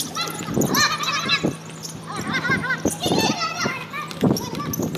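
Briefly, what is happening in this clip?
Players' voices shouting and calling out during a basketball game, with a few short sharp knocks among them.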